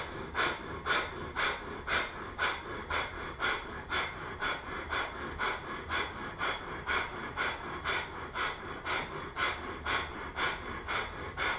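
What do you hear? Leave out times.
Breath of fire.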